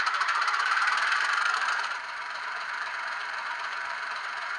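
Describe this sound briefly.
DCC sound decoder in a model Class 31 diesel locomotive playing its engine start-up through the model's small speaker.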